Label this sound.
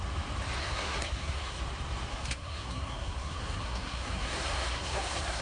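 wind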